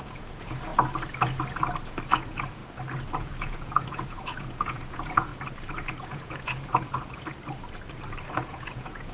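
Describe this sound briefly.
Water splashing and dripping against a kayak's hull.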